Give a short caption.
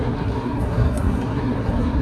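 A steady low electrical hum under quiet room noise.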